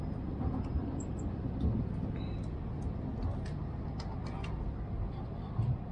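Steady low rumble inside the cabin of a moving Tohoku Shinkansen Yamabiko bullet train, with a few faint light clicks.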